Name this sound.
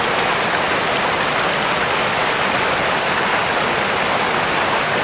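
stream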